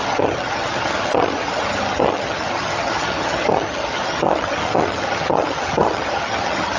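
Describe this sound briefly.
Kitchen knife cutting through a block of palm sugar on a plastic cutting board: sharp knocks at irregular intervals, coming in runs of several strokes. Underneath is a steady hiss from chicken simmering in liquid in a wok.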